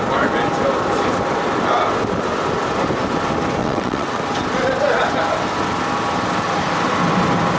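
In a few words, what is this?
boat engine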